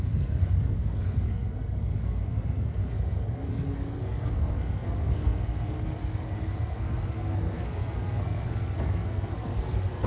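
Metro train running, heard from inside the carriage as a steady low rumble with a few faint tones coming and going in the middle.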